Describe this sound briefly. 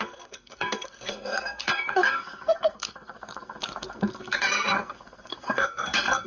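A metal spoon scraping and clinking against a bowl as the last of the food is scooped out, in repeated short scrapes and knocks.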